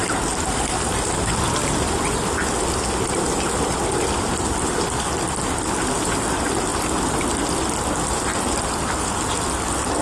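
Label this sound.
geese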